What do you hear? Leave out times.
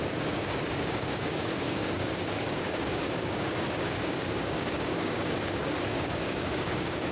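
Small waterfall pouring over boulders into a shallow rocky pool: a steady rush of falling water that holds even throughout.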